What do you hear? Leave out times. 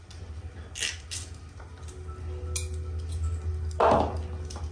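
Small knife cuts and clicks as fresh Brussels sprouts are trimmed by hand.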